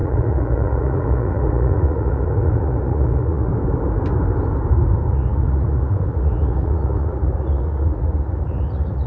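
Bombardier Global 6000 business jet climbing away after takeoff: the steady distant rumble of its twin Rolls-Royce BR710 turbofans, easing off slightly near the end. A single sharp click comes about four seconds in, and faint short chirps a few times after it.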